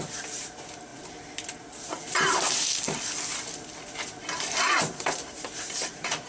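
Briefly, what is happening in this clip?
Green rubber garden hose being hand-coiled onto a wooden reel, its length dragging and scraping against the coils and the wood in a few long swishes.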